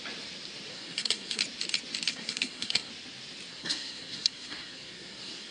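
Vintage Amsterdam tram with its trailer passing at low speed: a steady running noise, with a quick run of sharp metallic clicks from the wheels on the track about one to two and a half seconds in, then a few single clicks.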